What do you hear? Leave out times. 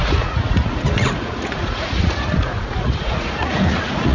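Wind gusting on the microphone by a windy shore, an uneven low rumble, with faint distant voices and a few short sharp sounds on top.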